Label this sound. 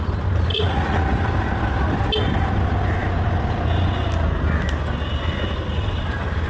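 vehicle horn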